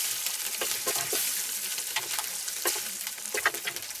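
Diced goulash meat sizzling in a hot cast-iron Dutch oven, with metal tongs clicking and scraping against the pot as the seared pieces are lifted out. The sizzle grows quieter toward the end.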